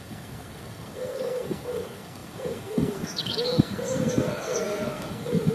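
A pigeon cooing in repeated low phrases, starting about a second in, with a few brief high chirps from a small bird partway through.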